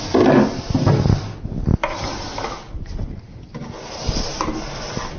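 Rubbing and scraping against wood in several stretches, with a louder knock or scrape about half a second in.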